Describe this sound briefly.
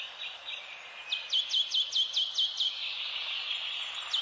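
Forest wildlife calling.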